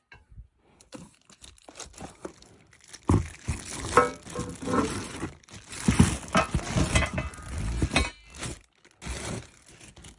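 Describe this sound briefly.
Cardboard box and foam packing being handled and shifted while unpacking steel desk-frame parts: rustling and scraping of cardboard in irregular bursts, with clinks and knocks of the metal parts and short pauses between.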